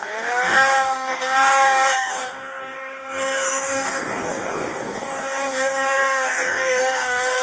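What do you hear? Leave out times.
Polaris RMK snowmobile's two-stroke engine running at high revs on a hill climb.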